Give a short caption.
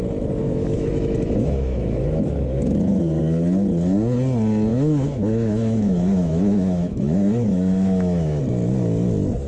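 Dirt bike engine being ridden, its note rising and falling with the throttle.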